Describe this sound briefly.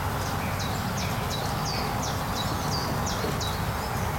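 Small birds chirping and calling over and over, faint against a steady low outdoor background noise.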